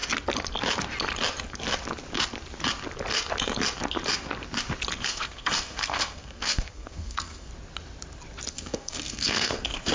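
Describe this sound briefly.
Close-miked crunchy chewing of salmon-wrapped rolls, a dense run of irregular crunches.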